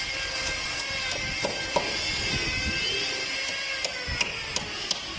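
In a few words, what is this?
hand tool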